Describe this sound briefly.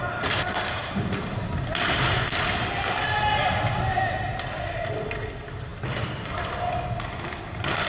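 Live inline hockey game sound in an echoing sports hall: repeated sharp clacks of sticks and puck on the wooden floor, mixed with indistinct shouts from players and onlookers.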